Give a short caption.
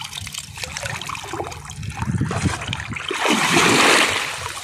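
Shallow pond water splashing and dripping as a wet fishing net is handled, lifted and laid out in it. It comes in several bouts of splashing with quieter stretches between.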